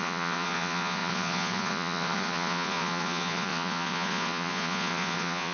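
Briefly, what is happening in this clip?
Several chainsaws fitted with carving bars running at once, their engines rising and falling in pitch as they cut into wood.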